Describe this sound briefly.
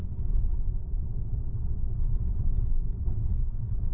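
Steady low road rumble and tyre noise inside a Tesla's cabin while it cruises at a constant speed of about 35 mph.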